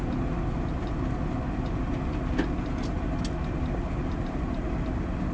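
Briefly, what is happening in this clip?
Diesel engine of a Mitsubishi Fuso self-loader truck idling steadily.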